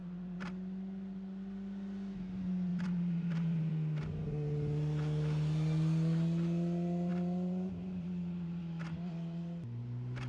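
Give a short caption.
Sport motorcycle engines passing through a bend, the engine note rising and falling with several sudden pitch steps as the riders shift gears and roll on and off the throttle. Camera shutter clicks sound repeatedly over the engines.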